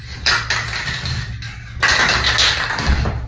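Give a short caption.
Aerosol can of Helmsman Spar Urethane spraying clear coat in several short bursts.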